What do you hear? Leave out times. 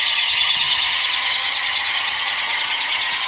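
Sound decoder in a model diesel locomotive playing a diesel engine sound through its small speaker.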